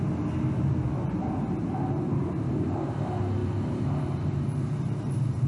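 A steady low rumbling noise, like a motor vehicle or road traffic running close by.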